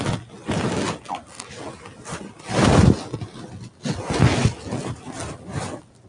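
Rustling and scraping of cloth and handling noises at the altar, coming in a few separate bursts, the loudest about two and a half seconds in.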